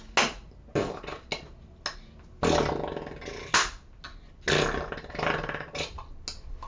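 A person making beatbox-like mouth noises: irregular sharp clicks mixed with short hisses lasting about half a second to a second.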